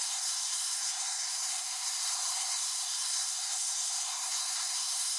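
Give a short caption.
Quorn tool and cutter grinder's wheel running and grinding relief into the teeth of an Acme tap fed across it by hand.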